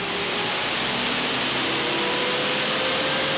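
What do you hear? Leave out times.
A wood chipper and the loader's engine running together, loud and steady, with a rushing, grinding noise over the engine hum.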